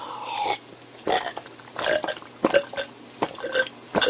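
A man gulping down a drink from a glass: a run of swallows, about two or three a second.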